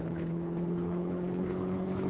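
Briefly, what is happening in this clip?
Motorcycle engine running under way.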